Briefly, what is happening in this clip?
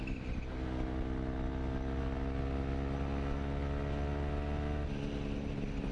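Yamaha WR155 supermoto's single-cylinder engine through a GP7 Max 4.1 aftermarket exhaust, pulling hard through the gears. The pitch climbs and drops back at each upshift.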